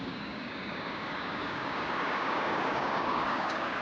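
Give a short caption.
Road traffic on a busy street: a continuous wash of tyre and engine noise that swells as vehicles pass close by, several times over, and dips in between.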